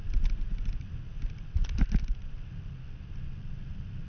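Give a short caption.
Wind rushing over the microphone of a camera riding on a bicycle coasting fast downhill on a paved road, with a steady low rumble and a few sharp knocks from bumps in the road.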